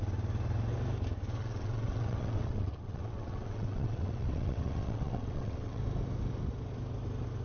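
2007 Honda Rancher 420 ATV's single-cylinder four-stroke engine running steadily as the quad is ridden at low speed, easing off briefly about two and a half seconds in.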